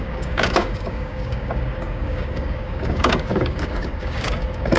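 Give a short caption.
A few scattered knocks and clunks as a new H7 AGM car battery is set down and shifted into its tray.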